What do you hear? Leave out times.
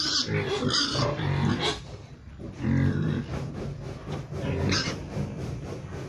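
A young crossbred gilt (Pietrain × Landrace × Large White) calling in a string of short bursts with brief pauses, some calls sliding up and down in pitch.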